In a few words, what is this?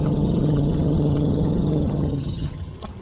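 chewing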